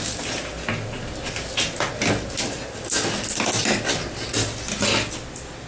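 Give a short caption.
Handling noise.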